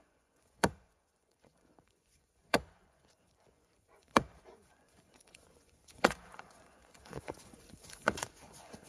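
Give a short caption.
Axe chopping into a fallen tree trunk.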